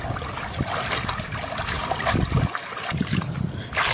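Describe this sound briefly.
Shallow muddy water sloshing and splashing as a bamboo plunge basket is pushed down into it and a person wades.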